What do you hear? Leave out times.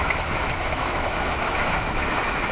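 Water rushing and splashing along the hull of a Mistral Superlight windsurf board under sail: a steady hiss that swells and eases, over a low rumble.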